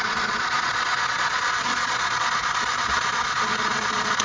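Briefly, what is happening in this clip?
Steady static-like hiss.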